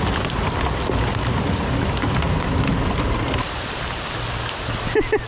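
Steady rain falling and pattering, with scattered single drops ticking close by. A short, loud burst of a voice breaks in at the very end.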